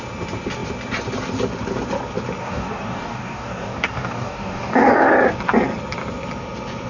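Jack Russell Terriers at play: one short, loud, rough growling bark about four and a half seconds in, then a brief second one, over faint scattered ticks of paws on a wooden floor.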